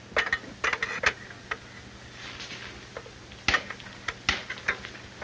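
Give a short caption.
Metal pipe being worked: a string of irregular sharp knocks and clanks.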